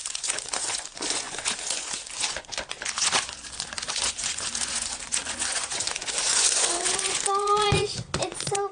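Clear plastic wrapping crinkling and rustling as it is handled and pulled off a perfume box. A child's voice is heard briefly near the end, with a single knock just before it.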